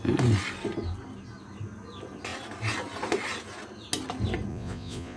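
Metal ladle stirring noodle soup in a wok, scraping against the pan in a few short bursts, with two sharp clinks of metal on metal near the end.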